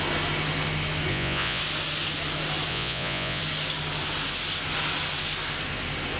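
Hamburger bun conveyor line running: a steady machine hiss over a constant low motor hum, growing a little stronger about one and a half seconds in.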